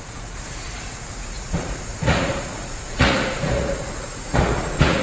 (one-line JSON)
{"title": "Jinsnan, New Taipei City - Factory machinery sounds", "date": "2012-07-11 10:00:00", "latitude": "25.21", "longitude": "121.60", "altitude": "89", "timezone": "Asia/Taipei"}